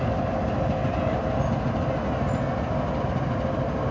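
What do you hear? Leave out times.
Freight hopper cars of a BNSF work train rolling past on the rails.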